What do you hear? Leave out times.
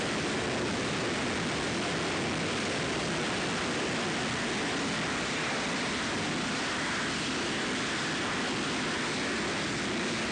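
Copenhagen Suborbitals' TM65 Tordenskjold liquid-oxygen and ethanol rocket engine firing on a static test stand: a loud, steady rushing noise at an even level throughout.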